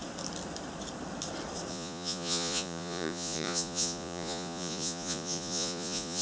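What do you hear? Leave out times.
Paper being folded and creased by hand: faint, scattered crinkles and clicks over a low, steady room hum.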